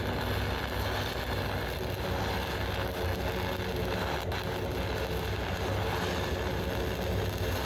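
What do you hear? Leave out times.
Stick-welding arc crackling steadily as a 5/32 electrode burns through the zinc galvanizing on structural steel.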